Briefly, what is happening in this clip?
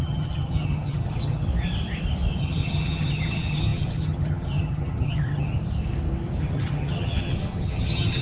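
Several wild birds singing and calling, with many short high chirps.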